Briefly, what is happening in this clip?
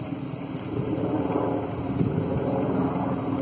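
Crickets chirping steadily.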